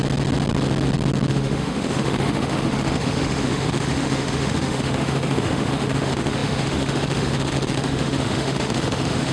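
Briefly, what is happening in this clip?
Robinson R44 Raven II helicopter heard from inside the cabin.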